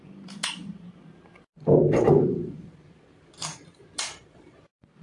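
Plastic eyeglass frames and their clip-on sunglass lens being handled: several sharp small clicks, with a louder thud and rustle about two seconds in.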